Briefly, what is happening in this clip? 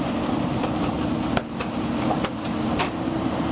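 Diesel engine of a Peterbilt 320 garbage truck running at a steady raised speed while the Leach 2R III rear loader works.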